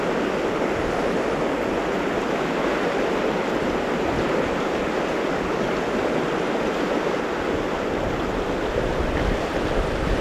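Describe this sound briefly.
Yoshino River rapids running steadily, a constant rush of water.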